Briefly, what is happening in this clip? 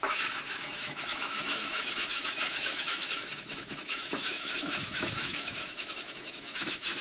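A wet dishwasher tablet scrubbed over oven door glass by a plastic-gloved hand.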